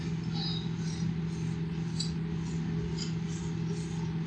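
Steady low electrical hum and background hiss of an old lecture tape recording, with faint high-pitched chirps repeating about three times a second.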